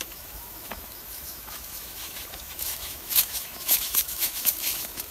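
Footsteps on dry grass and straw, starting about two and a half seconds in as irregular crisp steps a few times a second, after a few faint clicks.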